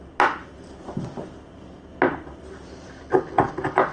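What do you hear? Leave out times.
Painted wooden marble-run track sections and pillars handled and set down on a table: scattered wooden clacks and taps, some in quick clusters, with light rubbing as pieces are slid into place.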